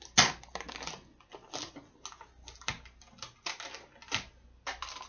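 Ice cream tub being opened and handled: an uneven run of sharp clicks, crackles and rustles from the lid and packaging.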